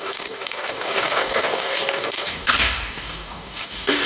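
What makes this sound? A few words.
torque wrench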